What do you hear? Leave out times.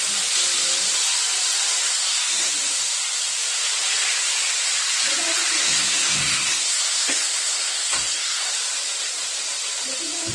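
Food frying in hot oil in a pan on a gas stove.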